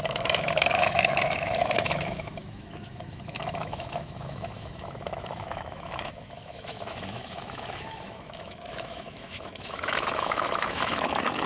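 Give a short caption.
Small metal toy tractor and its trolley rolling over concrete, with the wheels and loose metal body rattling over a faint steady hum.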